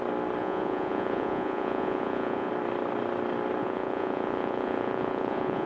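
Steady, even drone of a running engine with several held tones, no change in speed.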